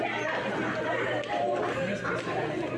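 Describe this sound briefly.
Chatter of a group of people talking over one another, with no single voice standing out.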